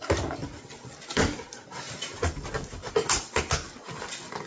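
Cardboard shipping box being cut and pulled open: irregular scrapes, rips and knocks of cardboard and packing tape, with the sharpest knocks about one and a half seconds in and again near three and a half seconds.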